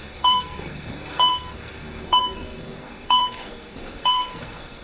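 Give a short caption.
Bedside heart monitor beeping with the patient's pulse.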